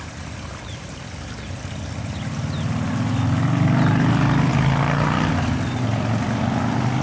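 An engine drones steadily, swelling louder from about two seconds in and staying strong.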